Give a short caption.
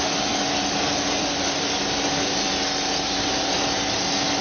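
Motorised disinfectant sprayer running.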